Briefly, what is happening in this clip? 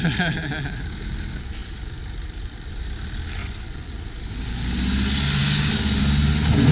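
Nissan Patrol's engine revving up and down under load as the 4x4 pushes through deep snow. The tyres churn snow at the same time.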